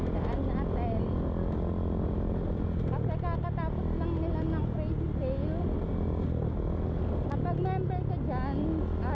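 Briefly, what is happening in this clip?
Motorcycle engine running as the bike rides along.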